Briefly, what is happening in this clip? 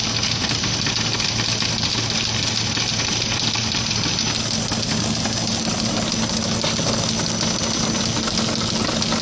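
Rotary label die-cutting and slitting machine running at its top speed, making a steady motor hum with a dense, fast ticking over it as the label web is die-cut, slit and rewound.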